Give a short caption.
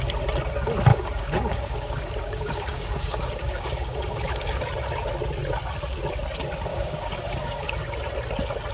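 Water trickling steadily, with faint scattered knocks and scrapes from a metal bar digging in wet mud.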